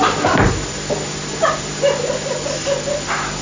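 A man's brief wordless vocal sounds, with a short low thump a little under half a second in and a faint hum in the middle.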